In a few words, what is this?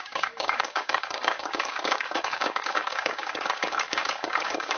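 applause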